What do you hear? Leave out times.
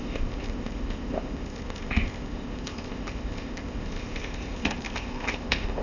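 A man biting into and chewing chicken wings close to the microphone, with many short wet smacking clicks.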